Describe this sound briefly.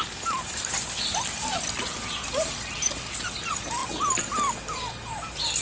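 A litter of young puppies whimpering.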